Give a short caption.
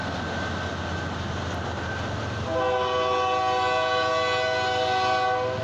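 Diesel locomotives of a goods train rumbling past slowly.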